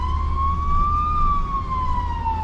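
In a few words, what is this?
siren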